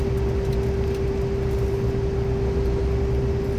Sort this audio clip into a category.
Soundscapes > Urban